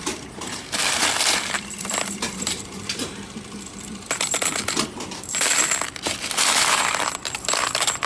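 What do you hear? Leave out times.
Handfuls of small black-coated metal Stimpson #1 grommets being scooped up and let fall back into a plastic bin full of them, a bright jingling clatter of many small metal parts.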